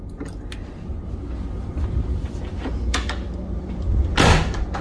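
Hotel room door worked open by its metal lever handle, with a few faint latch clicks, low handling and footstep noise, then one loud sharp thud about four seconds in as the heavy door shuts.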